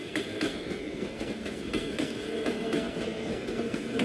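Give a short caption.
An ED4M electric multiple-unit train passes close by as it pulls out of the station.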